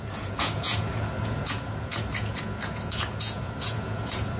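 Mouth sounds of eating boiled crawfish: short, irregular smacking and sucking clicks, more than a dozen, as meat and seasoning are sucked from the shells and fingers.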